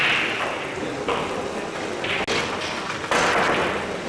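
Pool shot: the cue striking the cue ball, then billiard balls knocking together. A few sharp knocks, the loudest near the end.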